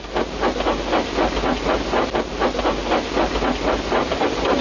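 Steam-locomotive-style chuffing from a toy train, about four chuffs a second, each a hissy puff, over a faint steady low hum.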